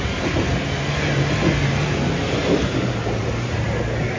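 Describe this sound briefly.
Nissan Navara pickup's engine running steadily under load as the truck crawls through a deep rut.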